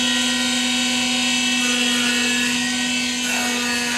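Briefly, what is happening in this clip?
Loud, steady drone of an electric motor in a woodworking machine, a strong hum topped by a high whine.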